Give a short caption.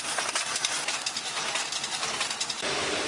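Can-making factory machinery running: a dense mechanical clatter full of quick clicks, with a steady hum in some stretches. The machine sound changes abruptly several times as the production line moves from sheet printing to can handling and conveying.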